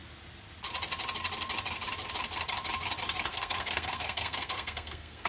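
A rapid, even mechanical clicking with a steady whirring tone under it, lasting about four seconds, then one more single click.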